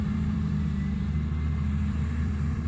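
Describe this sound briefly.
Volvo crawler excavator's diesel engine running steadily as the machine swings and digs, with a few faint knocks.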